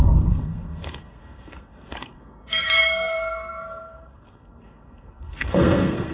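A single bell-like ding, struck once about two and a half seconds in and ringing away over about a second and a half. Before it come a low rumble and two sharp clicks, and near the end a short loud burst of noise.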